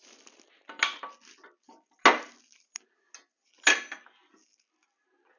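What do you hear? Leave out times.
Table saw rip fence being slid along its rail and set, with metal clunks and rattles.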